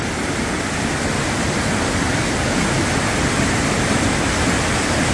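Water rushing steadily through the wooden spillway chutes of an old mill dam, the chutes overflowing with high, turbulent water.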